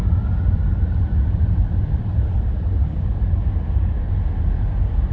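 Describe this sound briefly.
Steady low road and engine rumble inside a moving car in traffic.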